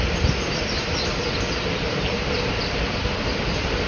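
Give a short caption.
Outdoor rural ambience: a low rumble on the microphone and a few short bird chirps.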